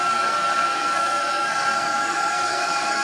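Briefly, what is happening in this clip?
Handheld craft heat tool running, blowing hot air steadily to dry watercolour on a card panel, with a steady high-pitched whine over the rush of air.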